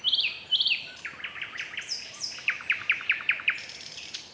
An evening concert of birds on the river Bug. Recorded with Roland R-26.